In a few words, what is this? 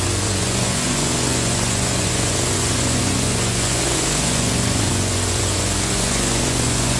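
drone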